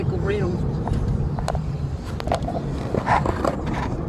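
Steady low rumble of a moving car heard from inside the cabin, with soft laughter and voices and a few light clicks.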